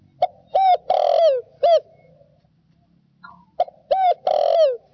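Spotted dove cooing: two phrases about three seconds apart, each of four notes, with a long falling coo between short ones.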